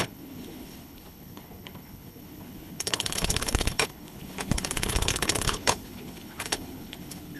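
Rapid ratchet clicking from a T-handle socket wrench turning screws on a Husqvarna 365 chainsaw, in two runs of about a second each, followed by a few sharp knocks of tools and parts set down on the metal workbench.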